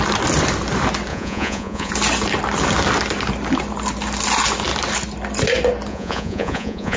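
Large plastic popcorn bag crinkling as hands dig into it, with popcorn being crunched and chewed. It cuts off suddenly near the end.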